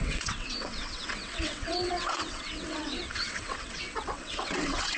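Chickens clucking with drawn-out calls, while small birds chirp in short high notes and a few sharp knocks cut through.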